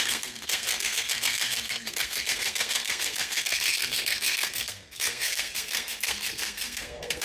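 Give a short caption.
Tokyo Marui AK Storm NGRS airsoft electric gun.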